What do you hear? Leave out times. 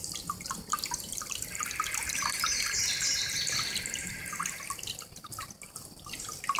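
Shallow creek water trickling and dripping among stones in a low, rocky streambed, a steady patter of small drips.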